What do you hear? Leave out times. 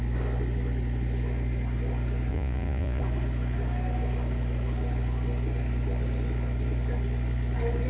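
Steady low electrical hum from aquarium equipment such as the filter pump, with faint voices in the background now and then.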